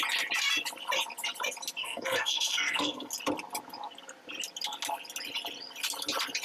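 Water dripping and spattering in irregular drips and small taps from a leaking PVC water-line joint under a hydrostatic pressure test.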